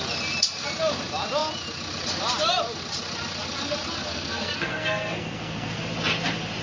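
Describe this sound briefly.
Diesel engine of a JCB 3DX backhoe loader running while the backhoe arm is worked.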